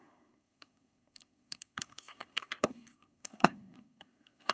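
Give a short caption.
Irregular plastic clicks and rattles from handling the battery-powered motor car of a Plarail toy train, its battery compartment open.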